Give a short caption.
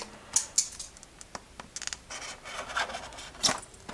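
Clear plastic blister packaging being cut open and pulled apart by hand.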